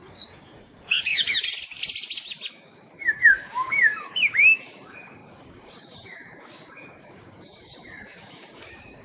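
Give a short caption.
White-rumped shama singing: bursts of varied, quickly sweeping whistled phrases, rising and falling in pitch.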